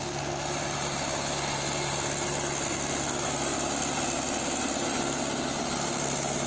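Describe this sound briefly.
Solis tractor engine working under load as it pulls a harrow through the field.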